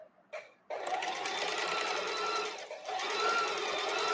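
Domestic sewing machine stitching a straight seam: two short bursts of a few stitches, then running steadily with a fast even stitch rhythm, easing off briefly about three seconds in.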